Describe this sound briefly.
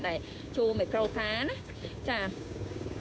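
A person's voice talking in short phrases, over a steady low drone.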